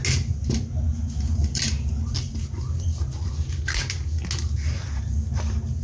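A few scattered sharp clicks and taps of hands handling objects at a bathroom sink, the loudest about four seconds in, over a steady low hum. No water is running yet.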